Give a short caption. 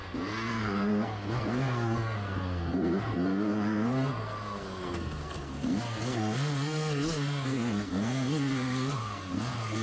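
Yamaha two-stroke dirt bike engine revving up and down over and over as the throttle is worked, heard up close from a helmet-mounted camera.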